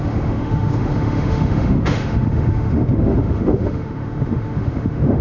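A steady low rumble, with faint voices coming in about halfway through.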